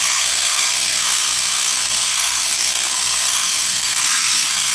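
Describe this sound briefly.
Steam cleaner jetting through a round nylon brush attachment as it scrubs a foamed plastic door panel.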